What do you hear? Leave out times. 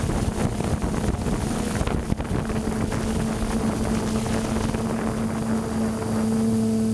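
DJI F550 hexacopter's six electric motors and propellers humming steadily, heard from the onboard camera, with wind rushing over the microphone.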